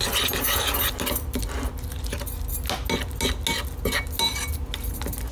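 Metal spoon stirring a thick cheese-and-egg chaffle batter in a bowl: scraping in the first second, then a run of irregular sharp clinks of the spoon against the bowl.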